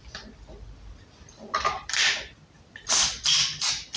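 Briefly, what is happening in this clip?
WD-40 aerosol can spraying lubricant through its red straw into the centre hub of a lawnmower's recoil pull starter.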